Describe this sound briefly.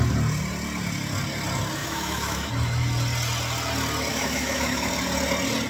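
Makita cordless jigsaw cutting a sink cut-out through a laminated chipboard kitchen worktop, running steadily under load.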